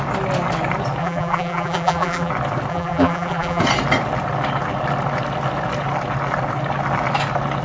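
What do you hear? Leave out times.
Steady sizzling of a pan of chicken pieces cooking on an electric stove, over a low steady hum.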